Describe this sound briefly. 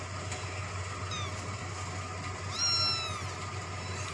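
Kittens meowing: about six short, high-pitched meows.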